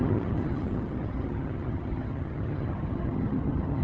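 Boeing 737's jet engines at takeoff power as the airliner climbs away just after takeoff: a steady, low rumbling roar.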